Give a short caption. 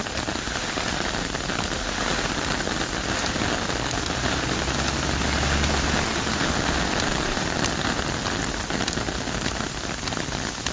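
Steady rain on a tent's fabric, with wind, heard as an even hiss.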